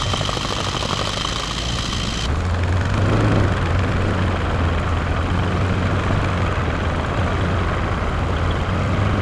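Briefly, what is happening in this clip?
Chevy Aveo four-cylinder engine.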